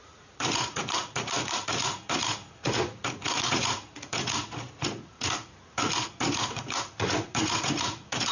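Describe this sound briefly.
Vintage manual typewriter being typed on: the keys and typebars clack in quick, uneven runs of strokes.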